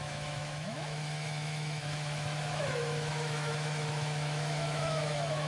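Onboard sound of a 2008 Toyota Formula One car's V8 engine running at a steady low pitch as the car rolls on after striking the wall. Another car's engine passes and falls in pitch about two and a half seconds in.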